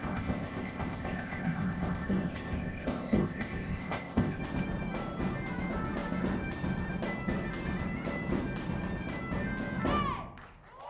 Dětenice, Czechia, in the tavern
a band playing in the Detenice tavern
13 August 2017